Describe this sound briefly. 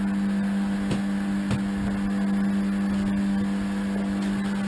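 Electric motor running steadily with a constant hum.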